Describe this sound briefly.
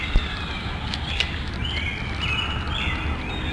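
Outdoor bird calls.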